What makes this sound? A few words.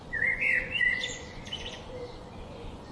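bird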